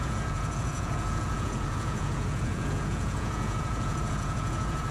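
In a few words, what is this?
tractor engine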